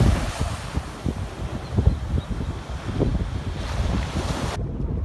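Small ocean waves breaking and washing up a sandy beach: a steady hiss of surf that cuts off abruptly about four and a half seconds in. Wind buffets the microphone throughout.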